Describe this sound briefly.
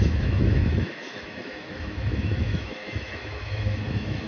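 BNSF double-stack intermodal well cars rolling past, steel wheels running on the rails with a heavy low rumble.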